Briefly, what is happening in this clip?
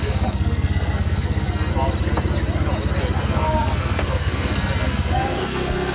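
An engine running steadily at idle close by, with a fast, even putter.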